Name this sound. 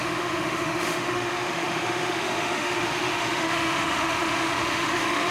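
milling machine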